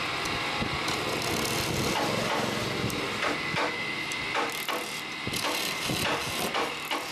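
Wood lathe running with a steady hum while a hand tool scrapes the spinning wooden chair leg in irregular short strokes, more of them in the second half.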